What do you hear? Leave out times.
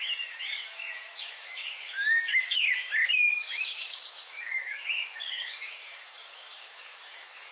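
Several birds chirping and calling, a busy run of short rising and falling whistles, over a steady high hiss.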